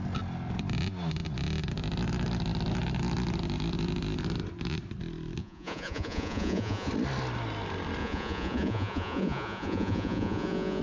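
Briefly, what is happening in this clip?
KTM 300 XC-W TPI fuel-injected two-stroke dirt bike engine revving up and down in short bursts of throttle while crawling up steep, rocky single track.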